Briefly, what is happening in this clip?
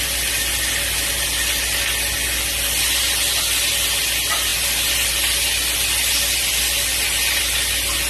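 Pork chops and red potatoes sizzling in cast iron skillets on a gas range: a steady high hiss.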